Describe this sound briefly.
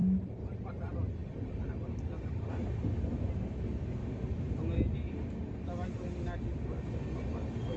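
Steady running rumble inside a passenger train coach, wheels rolling on the rails as the train moves past freight wagons on the next track, with faint passenger voices in the background.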